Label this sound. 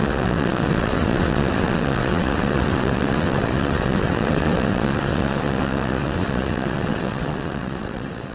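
river rapids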